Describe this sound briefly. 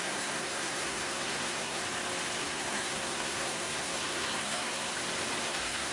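Maxson paper sheeter running with a web of coated paper board feeding through it: a steady, even machine noise with a couple of faint steady hums.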